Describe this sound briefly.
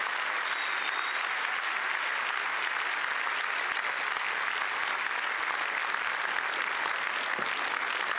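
Audience applauding steadily.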